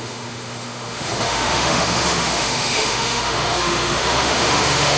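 Diesel engine of an SR-250SP-V rough-terrain crane running. It grows louder about one and a half seconds in, then holds steady.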